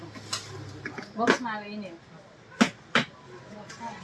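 Cardboard laptop shipping box being handled and opened on a glass counter: a few sharp, short cardboard knocks, two of them close together near the end.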